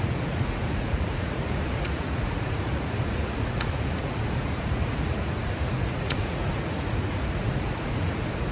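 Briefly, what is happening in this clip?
Steady rushing of a mountain river, with a few sharp clicks scattered through it.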